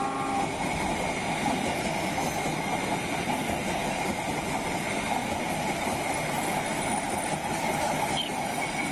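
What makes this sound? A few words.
train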